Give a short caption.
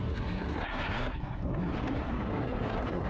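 Downhill mountain bike at race speed over a rocky gravel track: heavy wind rush on the microphone over the rumble of tyres on loose stones, with frequent short knocks and clatter as the bike hits rocks.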